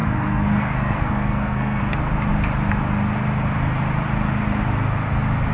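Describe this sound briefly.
Car engine running steadily at low speed, a low even hum.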